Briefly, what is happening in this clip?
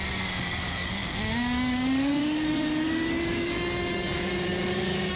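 Nitro RC car's small glow-fuel engine, fitted with a tiny turbo kit, running close to an onboard microphone. It runs at low revs.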